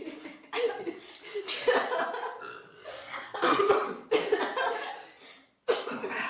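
People coughing and burping after gulping carbonated cola, in about five loud bursts, mixed with laughter.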